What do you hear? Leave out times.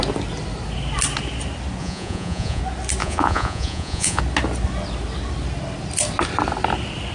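Small green-handled scissors snipping the leaves off a young Portulacaria stem one by one, for a defoliation. About a dozen sharp snips come at irregular intervals.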